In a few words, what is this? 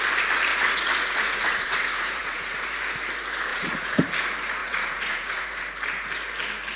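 applause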